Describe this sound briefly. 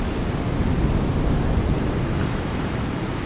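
Ocean waves breaking and washing up a sandy beach, a steady rush with two slow swells.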